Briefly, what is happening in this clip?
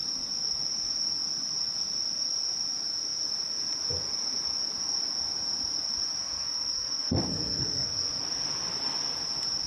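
Distant aerial fireworks shells bursting.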